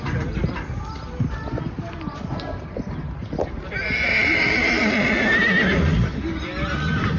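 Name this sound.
horse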